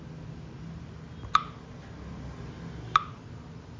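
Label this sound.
ping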